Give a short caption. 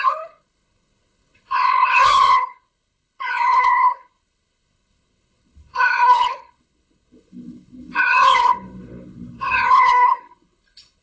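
A tomcat in heat meowing over and over.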